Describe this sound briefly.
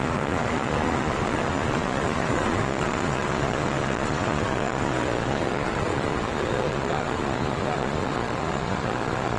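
MKS Sanjo P 25 SF label printing press running, a steady mechanical noise from its print units that keeps an even pace throughout.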